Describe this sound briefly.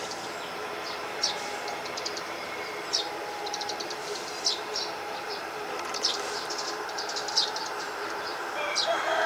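Distant ATR 72 turboprop engines running with a steady hum as the aircraft taxis.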